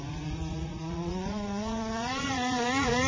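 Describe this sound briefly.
Small two-stroke engine of a gasoline remote-control car revving.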